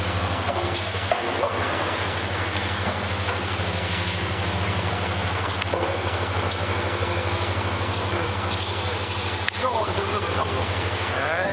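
Resistance seam welder welding a thin stainless steel tank seam: a steady low electrical buzz from the welding current as the copper wheel electrode rolls along the seam, with a couple of brief clicks.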